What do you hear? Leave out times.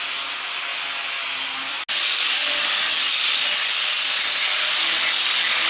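A power tool working wood, giving a steady rushing hiss.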